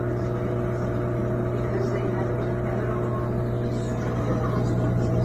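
Reef aquarium pump running with a steady low hum.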